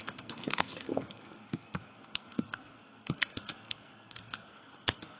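Computer keyboard being typed on: quick irregular keystrokes in uneven bursts, thinning out around the middle.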